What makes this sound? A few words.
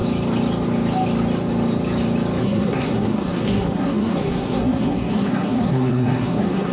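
hum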